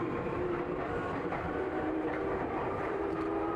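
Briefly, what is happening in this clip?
Seibu 9000 series electric train under way, its VVVF traction motors whining in several tones that rise steadily in pitch as the train accelerates.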